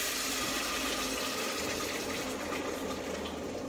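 Steady rushing of running water, fading slowly away.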